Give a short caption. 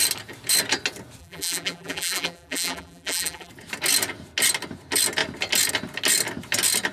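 Ratcheting wrench clicking as exhaust flange bolts are tightened down.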